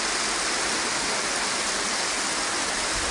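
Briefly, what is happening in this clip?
Storm runoff rushing in a steady torrent along a flooded street, with rain falling.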